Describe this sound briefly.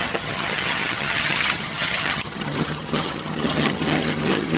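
Nylon pump sack being rolled and squeezed to push air into a sleeping pad: fabric rustling and crinkling with rushing air.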